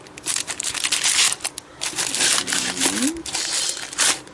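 Clear plastic jewellery bags crinkling as bagged earring and brooch cards are handled and rifled through, in a run of short rustles with a brief pause about halfway.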